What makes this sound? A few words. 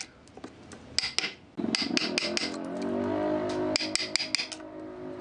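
hammer and chisel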